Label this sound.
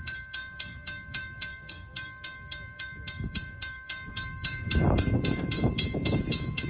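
crossing bell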